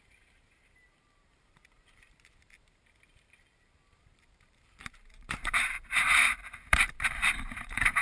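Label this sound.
skis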